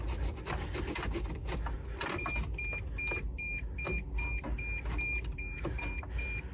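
Dodge Sprinter's dashboard warning chime beeping in short pips about two and a half a second, pausing at first and resuming about two and a half seconds in, with scattered clicks and a low steady hum as the ignition is switched on and off. The engine does not crank: a no-start with not even the starter relay clicking.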